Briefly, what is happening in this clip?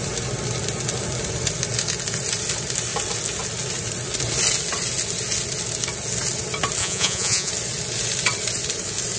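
A steady low hum.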